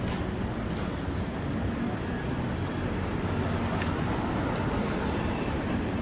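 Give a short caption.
Steady city street traffic noise: a low rumble of vehicles on the roadway, with a couple of faint clicks.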